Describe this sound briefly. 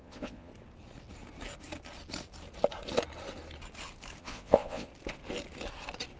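A large chef's knife slicing through a fire-grilled, glazed piece of bear meat on a wooden cutting board: rough cutting noise through the meat with a handful of sharp taps as the blade meets the board.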